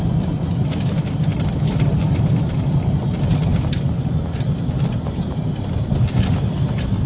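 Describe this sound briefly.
Engine and road noise inside a moving car's cabin: a steady low hum with tyre rumble.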